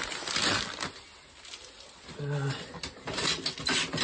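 Rummaging in a clear plastic storage tub: a brief rustle about half a second in, then a few short knocks and rustles near the end as items are moved about.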